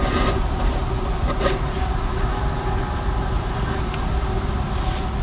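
A single insect chirping faintly and steadily, a short high chirp repeating roughly every half second, over a low background hiss.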